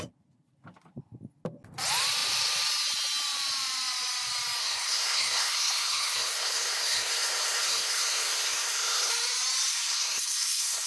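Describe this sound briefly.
Rapid, even back-and-forth hand strokes of a flat abrasive bar along the edge of a metal farm-tool blade clamped in a vise, in two long runs with a pause between.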